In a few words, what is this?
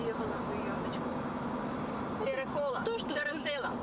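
car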